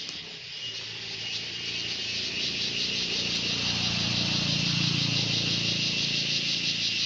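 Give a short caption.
Dense forest insect chorus, a loud high-pitched buzz with a fast pulsing, running without a break.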